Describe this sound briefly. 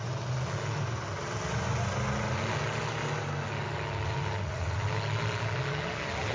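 Demolition-derby pickup trucks' engines revving hard and unevenly as they push and ram each other.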